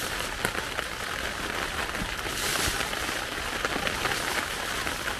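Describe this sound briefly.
Steady rain falling, heard as a continuous even hiss.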